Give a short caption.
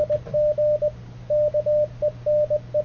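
Morse code (CW) at about 20 words per minute from an Icom IC-7300: a single mid-pitched tone keyed on and off in dots and dashes, sending a keyboard-typed sign-off message, with a faint low hum underneath.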